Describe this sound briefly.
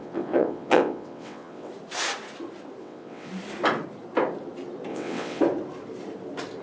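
Rebuilt Ford Model A four-cylinder engine turned over by hand crank with no compression.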